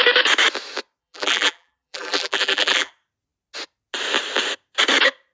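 Spirit box app on a phone sweeping through radio frequencies, putting out about six short, uneven bursts of radio static and garbled fragments, each cut off sharply into silence by the app's noise gate.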